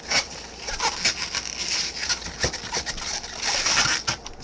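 Pale blue latex modelling balloon squeaking and rubbing under the fingers as small bubbles are twisted into it, in many short, irregular squeaks and rubs.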